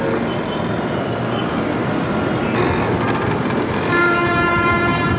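Steady background noise of a town, with a horn sounding for about a second and a half near the end.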